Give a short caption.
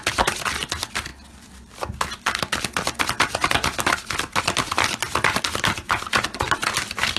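A Gilded Tarot deck being shuffled by hand: a rapid run of small card-on-card flicks and clicks.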